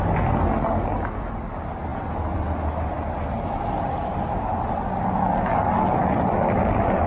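City street traffic noise, a steady hum of vehicle engines and tyres that dips about one and a half seconds in and swells again in the second half.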